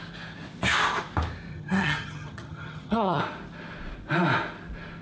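A man's hard, effortful breaths and short grunts during press-ups and squat thrusts, five in a row, about one a second, each falling in pitch: he is labouring near the end of a high-intensity workout. A brief soft knock about a second in.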